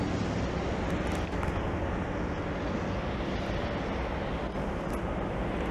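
Steady running noise of heavy diesel dump trucks and snow-removal machinery, with a low engine hum under an even wash of traffic noise.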